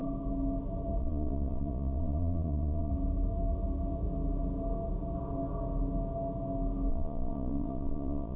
Jūrmala, Latvia, chimneys support wire
contact mics and geophone on chimney's support wire